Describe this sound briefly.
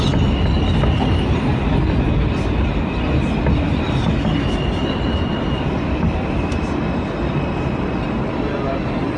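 R160B subway car running along the track, heard from inside the car.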